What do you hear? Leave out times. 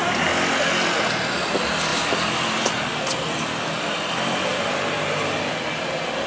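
Steady street traffic: cars moving slowly along a busy downtown street, with the voices of passers-by mixed in.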